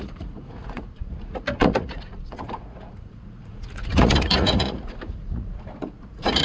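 Irregular knocks, scrapes and rattles in a canoe as a freshly caught bass and fishing gear are handled, with the loudest clattering bursts about four seconds in and again near the end.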